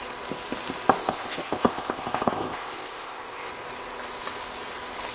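Steady sizzle of flank steak searing in a hot pan. From about half a second in to about two and a half seconds in, a quickening run of short clicks and taps from the knife and fork cutting the seared steak on the cutting board.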